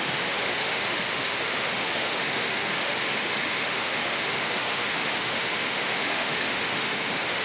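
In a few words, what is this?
running water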